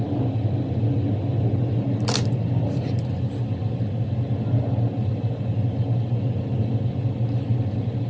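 Steady low background hum, with one short click about two seconds in.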